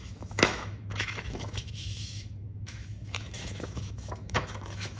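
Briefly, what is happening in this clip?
Paper pages of a printed instruction booklet being handled and turned, in irregular clusters of rustling and crackling with quiet gaps between them. A steady low hum runs underneath.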